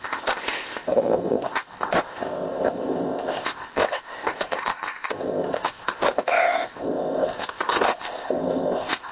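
Skateboard rolling on smooth concrete flat ground, the wheels giving a steady rumble, broken by repeated sharp clacks of the tail popping and the board landing as flat-ground tricks are tried.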